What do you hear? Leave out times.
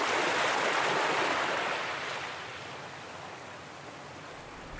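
Surf washing onto the beach.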